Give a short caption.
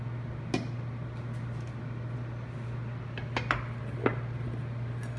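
Stainless steel kitchenware clinking and knocking.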